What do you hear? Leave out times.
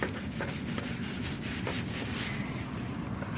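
Steady low rumble of wind on the microphone, with faint rubbing and a few soft clicks as a knife saws through a mackerel resting on a plastic bag.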